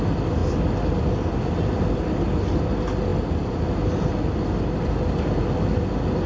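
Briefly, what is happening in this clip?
Airbus A319 cabin noise at a window seat beside its CFM56 engine in flight: a loud, steady rush of engine and airflow with a steady hum tone running through it.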